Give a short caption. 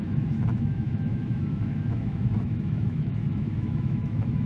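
Steady low cabin rumble inside a Boeing 777-300ER airliner in flight on approach, the mix of engine and airflow noise heard through the fuselage.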